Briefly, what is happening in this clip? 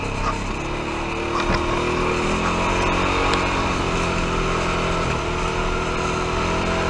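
Quad bike (ATV) engine running on a dirt trail, its pitch rising and falling again and again as the throttle is opened and eased.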